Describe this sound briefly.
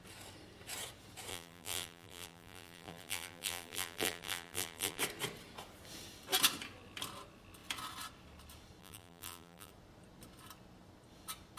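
Short, irregular scraping and tapping strokes of a small tool spreading epoxy filler onto a tinplate toy car body and scooping more of it off a plastic lid.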